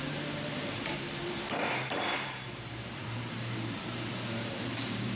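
Hammer striking a wrench fitted to the rod assembly of an excavator boom cylinder. Two sharp metallic blows about half a second apart, each with a brief ring, then two lighter knocks near the end.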